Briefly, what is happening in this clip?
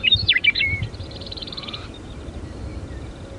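Wild birds calling around a prairie burrow site: scattered high chirps and buzzy trills.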